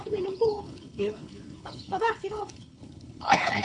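A person's voice making short, untranscribed murmured or hummed syllables in several brief spurts with pauses between, the last spurt near the end being the loudest.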